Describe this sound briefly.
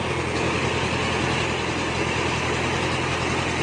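A belt-driven rice milling machine running steadily.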